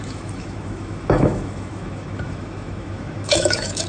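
Water poured from a glass measuring cup into a clay pot of jaggery syrup, splashing into the liquid. One sudden louder hit comes about a second in, and a run of quick splashes comes near the end.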